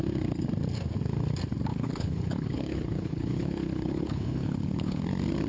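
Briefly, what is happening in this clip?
Dirt bike engine running hard and revving up and down as it climbs loose rocky ground, with scattered knocks and scrapes of rocks under the tyres.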